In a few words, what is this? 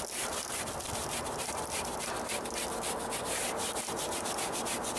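paintbrush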